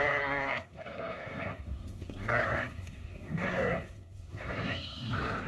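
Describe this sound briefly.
Sheep bleating, several loud separate calls, as ewes are let out of a livestock trailer.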